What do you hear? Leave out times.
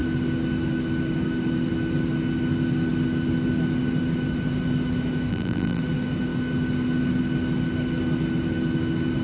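Boeing 737-600's CFM56-7B jet engines idling, heard inside the cabin by the wing: a steady hum and rumble with several constant whining tones.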